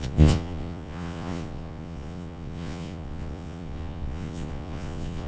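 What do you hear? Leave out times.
Gritty sand-cement mix being crumbled and pushed around by hand: a steady rough rustle and scrape of grit.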